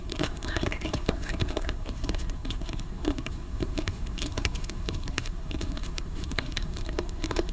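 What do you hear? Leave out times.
Fingers tapping on a small hard black plastic object held close to the microphone: rapid, irregular light clicks, like typing, over a faint steady electrical hum.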